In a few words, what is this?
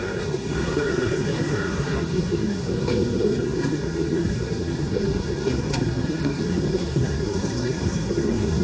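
wok burner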